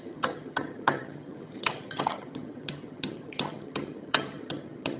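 Irregular sharp clicks and taps, about fifteen in five seconds, some louder than others.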